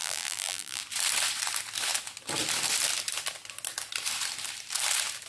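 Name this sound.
plastic packaging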